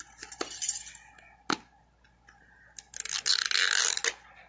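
Plastic wrapper layer of an L.O.L. Surprise ball being picked at and peeled off, crinkling in two bursts, the longer and louder one about three seconds in, with a sharp click in between.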